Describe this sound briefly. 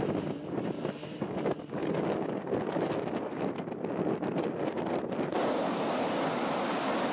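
Rally side-by-side's engine held at high steady revs, its pitch stepping up and down a few times.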